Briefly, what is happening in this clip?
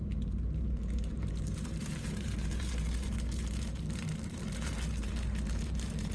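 Thin art tissue being peeled off a paint-covered gel printing plate, the paper rustling.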